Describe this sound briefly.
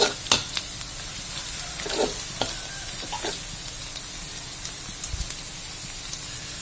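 Chopped shallots and garlic sizzling in hot oil in a metal wok while a metal spatula scrapes and knocks against the pan, being fried until browned and fragrant.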